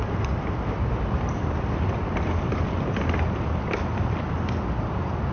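Hummingbird giving a few short, high chip notes over a steady low rumble.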